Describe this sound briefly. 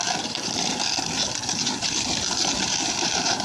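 Skateboard wheels rolling over rough asphalt.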